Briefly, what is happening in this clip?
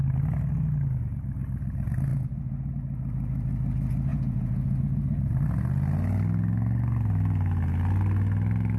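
Fuel-injected 5.7-litre V8 of an off-road Suzuki Vitara-bodied truck working under load in mud.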